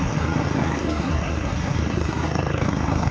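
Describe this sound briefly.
Road and engine noise inside a moving car's cabin.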